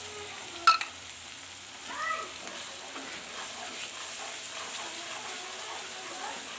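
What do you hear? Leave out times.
Ground spice paste sizzling in hot mustard oil in a non-stick kadai, with a steel spatula clicking and scraping against the pan as it is stirred.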